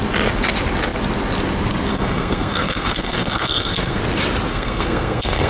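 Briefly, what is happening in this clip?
Close-miked crunching of crispy fried chicken being bitten and torn, with chewing between bites.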